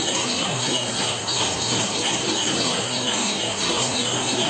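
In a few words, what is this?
animal chirps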